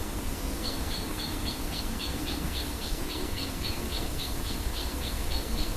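A bird calling in the background: a long run of short, high chirps, about four a second, starting about half a second in, over a low steady hum.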